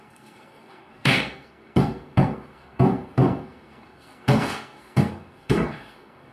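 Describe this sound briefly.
About nine dull knocks on a stone wall panel.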